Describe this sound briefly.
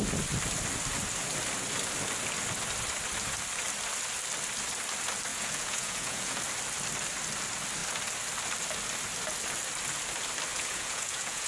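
Heavy rain falling steadily on a wet brick platform.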